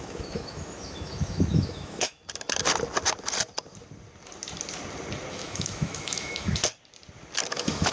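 Airsoft gunfire from a scoped airsoft sniper rifle: sharp cracks and clicks in bunches about one and a half, two and a half, six and a half and seven and a half seconds in.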